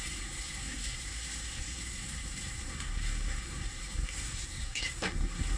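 Food sizzling on a flat street-stall griddle while pork in salsa is spooned onto a sope, over a steady low rumble. A metal spoon clicks against the food or griddle twice, about five seconds in.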